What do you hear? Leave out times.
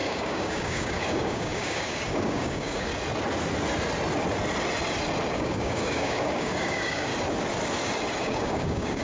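Intermodal freight train of trailer-carrying flatcars passing close by at speed: a steady loud rumble and rush of steel wheels on rail, with continual clickety-clack of the wheels over rail joints.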